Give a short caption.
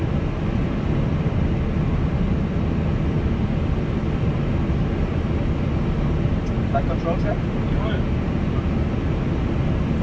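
Steady low drone inside an Airbus A320 cockpit on the ground, its jet engines running at idle after start. Faint voices come through briefly a few times.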